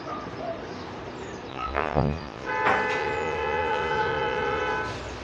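Oil sizzling steadily as pakoras deep-fry. From about two and a half seconds in, a loud steady horn made of several held notes sounds for about two and a half seconds, then stops.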